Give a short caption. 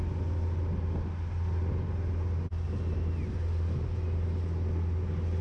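Motorboat engine running steadily at speed while towing a tube.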